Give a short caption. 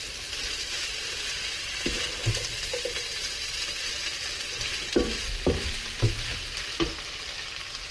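Rice vermicelli with prawns, beef and vegetables sizzling in a non-stick wok as it is stirred and tossed with a wooden spatula: a steady frying hiss. A few sharp knocks of the spatula against the wok cut through it.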